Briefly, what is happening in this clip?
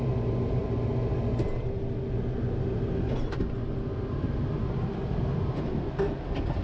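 Tractor engine running steadily, heard from inside the cab.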